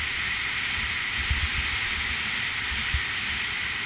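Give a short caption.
Bicycle rolling downhill on a rough trail, heard from a helmet-mounted camera: a steady hiss with irregular low thumps as the bike jolts over bumps.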